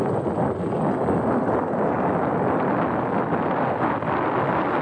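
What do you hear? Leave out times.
A low engine hum.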